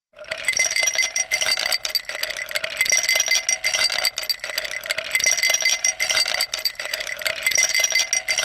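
Hicon countertop ice maker dispensing crushed ice into a plastic cup: a dense clinking rattle of ice pieces that starts about half a second in, over a steady hum. The rattle swells in louder spurts every two seconds or so.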